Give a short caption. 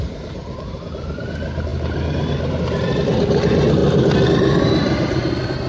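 Radio-controlled drag car with a Traxxas VXL brushless electric motor driving past on asphalt.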